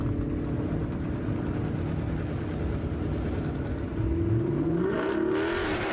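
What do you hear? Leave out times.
Two V8 muscle cars, a Dodge Challenger and a Chrysler 300 SRT8 with its Hemi V8, idling at the drag-strip start line.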